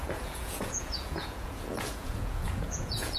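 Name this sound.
bird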